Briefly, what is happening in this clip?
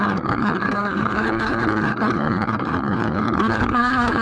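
Traxxas Nitro Rustler's small two-stroke nitro engine running at a fairly steady speed, heard from a camera mounted on the truck.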